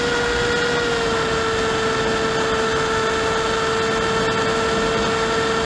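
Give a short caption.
Electric motor and propeller of an AXN Clouds Fly foam plane whining steadily in flight, picked up by the onboard camera's microphone over a steady hiss.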